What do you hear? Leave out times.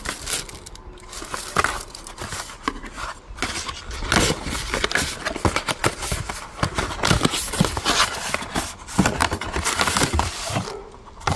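Tissue paper and packing paper rustling and crinkling as a gift box is unpacked by hand, with scattered taps and knocks of cardboard packaging being handled.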